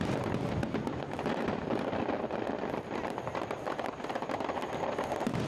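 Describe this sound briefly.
Aerial firework shells bursting in a dense, continuous barrage of bangs.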